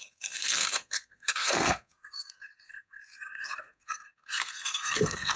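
Packaging being handled: plastic wrap crinkling and a foam tray rubbing against a cardboard box as a shrink-wrapped mini UPS is lifted out. It comes in short rustling bursts about a second and one and a half seconds in, with faint crackles between and a longer, louder bout near the end.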